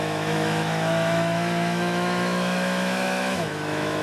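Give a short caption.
Onboard sound of a Porsche 718 Cayman GT4 race car's flat-six engine at high revs.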